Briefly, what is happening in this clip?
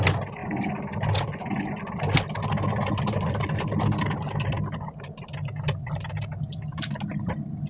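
1-kilo ice moulds being set into the salt-water brine tank of an ice-block machine.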